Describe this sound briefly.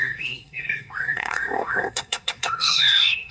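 Common myna calling: a varied run of rising whistled notes, harsh squawks and sharp clicks, ending in a quick series of short notes.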